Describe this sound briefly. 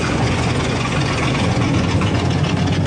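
Car engine idling steadily with a low rumble.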